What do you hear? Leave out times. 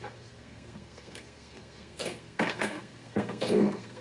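Wooden knocks and scrapes as a clamped hardwood table frame is lifted, tilted and set back down on the workbench.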